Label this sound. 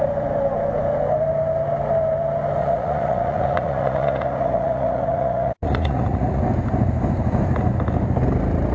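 SUV engine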